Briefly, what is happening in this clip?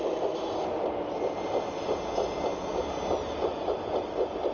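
Engine sound from a 1/14-scale RC model vehicle's sound module, an idling diesel-style sound that pulses quickly and evenly.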